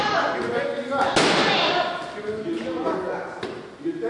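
A boxing glove landing a punch: one sharp smack about one and a half seconds in, with a short echo, over people talking.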